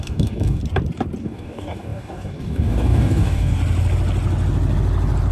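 A small fishing boat's outboard motor running on the water, growing markedly louder about three seconds in as the boat speeds up.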